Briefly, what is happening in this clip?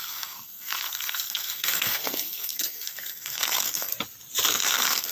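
Footsteps crunching and rustling through a thick layer of dry bamboo leaves, in irregular crackling bursts.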